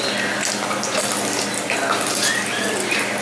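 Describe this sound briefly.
Close-up wet chewing and lip-smacking of a mouthful of rice and curry eaten by hand, heard as a string of soft, irregular clicks.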